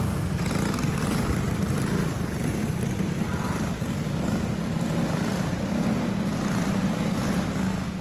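Several racing kart engines running together in a steady drone, the karts slowing and bunching at caution pace under a yellow flag.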